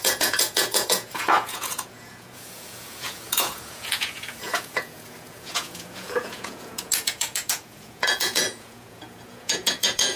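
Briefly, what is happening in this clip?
Blacksmith's hand hammer forging the red-hot end of a flat iron bar on an anvil: quick runs of ringing metal-on-metal blows with short pauses between them.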